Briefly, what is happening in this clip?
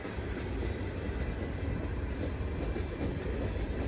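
Freight train's tank cars and covered hoppers rolling past, a continuous rumble of steel wheels on rail.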